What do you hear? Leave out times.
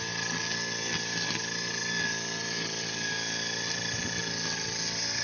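Canaris petrol brush cutter running at high speed while its trimmer head cuts grass. It makes a steady, loud engine drone that dips slightly a few times.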